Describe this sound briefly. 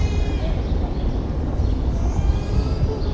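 Low, steady rumble of a car rolling slowly over a paved street, heard from a microphone on the car's roof.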